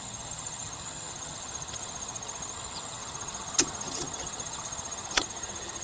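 Crickets chirping steadily in a fast pulsing trill, with two short sharp clicks, about three and a half and five seconds in.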